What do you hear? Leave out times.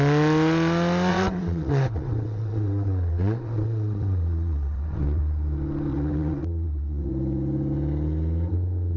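Polaris Slingshot's four-cylinder engine pulling through the gears.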